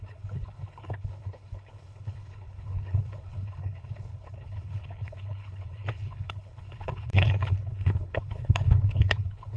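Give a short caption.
A Pacer sailing dinghy under way: a low, fluctuating rumble of wind on the boat-mounted microphone, with irregular knocks and splashes of water against the hull that come in clusters.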